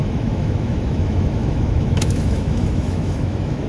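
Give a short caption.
Steady low rumble of a car driving on a gravel road, heard from inside the cabin: tyre and engine noise.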